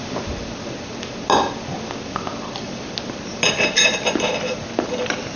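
Fork clinking against a plate while eating: a sharp tap a little under one and a half seconds in, then a short run of ringing clinks about three and a half seconds in and a few faint ticks after.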